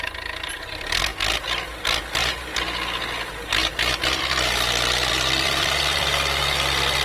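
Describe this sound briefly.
Belarus 825 tractor's diesel engine pulling hard under heavy load, hauling a loaded trailer up a steep ditch bank. A run of sharp knocks and clatter comes first.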